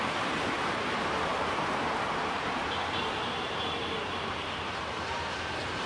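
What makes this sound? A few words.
train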